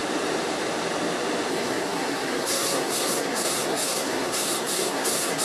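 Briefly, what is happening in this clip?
Aerosol can of Tamiya Surface Primer spraying with a steady hiss, over the constant rush of a spray booth's extraction fan. Several runs of rapid, regular high pulses come and go.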